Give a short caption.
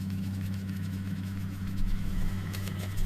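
An engine running steadily nearby as a constant low hum.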